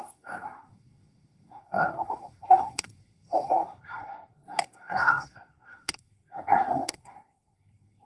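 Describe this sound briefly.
A person speaking in short broken phrases with pauses between them, and several sharp computer mouse clicks.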